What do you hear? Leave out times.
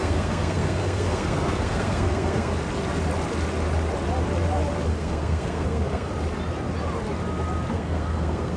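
A boat motor runs steadily with a low hum over water and wind noise.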